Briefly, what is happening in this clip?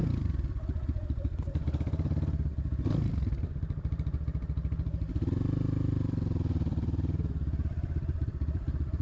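Motorcycle engine running while riding, its pitch rising and falling several times with the throttle. A few sharp knocks break in along the way.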